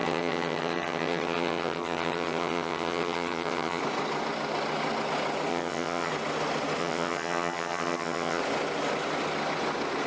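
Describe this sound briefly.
An engine running steadily at an unchanging pitch, with no breaks or knocks.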